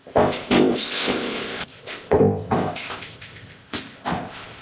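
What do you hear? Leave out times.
A long reclaimed wormwood plank, bored full of clam holes, being lifted and handled: several sharp wooden knocks and thumps, with a longer stretch of scraping as the board slides against the other plank and the wall.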